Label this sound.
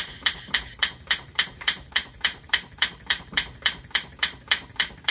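hand pump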